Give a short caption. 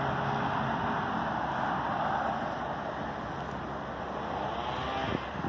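Steady outdoor background noise of road traffic and wind on the microphone.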